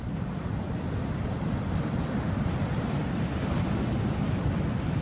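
Ocean surf: small waves breaking and washing up a sandy beach, growing louder toward the middle and easing off near the end.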